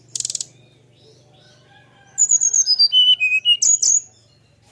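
Brown-chested jungle flycatcher singing: a short harsh rattle, then about two seconds in a loud, clear flute-like whistled phrase whose notes step down in pitch and end on a couple of high upswept notes.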